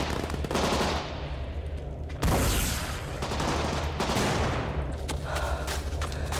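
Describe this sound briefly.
Volleys of gunfire with rapid automatic bursts and several heavier blasts.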